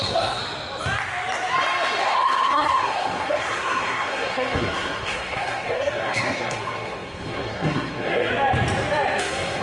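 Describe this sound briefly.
A basketball bouncing on a hardwood gym floor amid players' and spectators' voices and calls, echoing in a large gymnasium.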